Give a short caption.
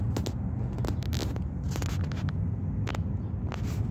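Outdoor ambience.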